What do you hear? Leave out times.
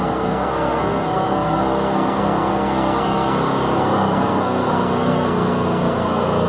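Square-body GMC pickup truck's engine running hard under load as it drags a weight-transfer pulling sled.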